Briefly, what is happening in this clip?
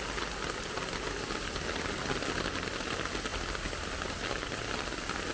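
Heavy rain falling steadily on a paved street and wet pavement, a downpour under an amber rainstorm signal, with vehicles passing on the wet road.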